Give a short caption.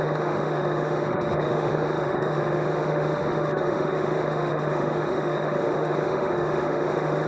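A 1/12 scale radio-controlled DUKW amphibious truck model running on the water, heard from on board. It gives a steady, unchanging engine-like drone with a constant hum, from its drive and its engine-sound unit.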